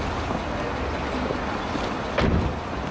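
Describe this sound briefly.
A Hyundai taxi pulling away.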